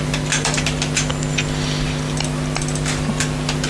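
Typing on a computer keyboard: faint, quick, irregular key clicks over a steady low hum.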